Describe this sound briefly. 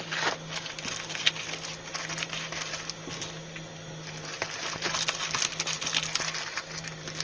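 Plastic postal mailer crinkling and rustling as it is handled, cut with scissors and torn open, with many sharp snips and clicks.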